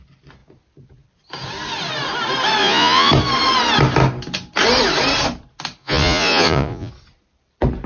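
Cordless drill driving a wood screw through a board into an MDF spoilboard. It starts with one run of about two and a half seconds, its motor whine climbing in pitch, then gives several short trigger runs.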